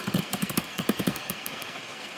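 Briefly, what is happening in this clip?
Typing on a computer keyboard.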